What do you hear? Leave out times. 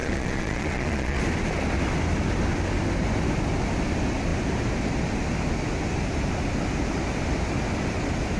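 Muddy floodwater rushing steadily across a road and cascading over its edge.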